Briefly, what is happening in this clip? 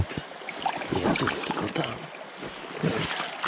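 Boots wading through shallow river water over rocks.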